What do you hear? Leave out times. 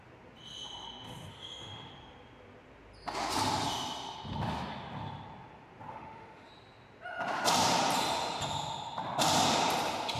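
Racquetball rally.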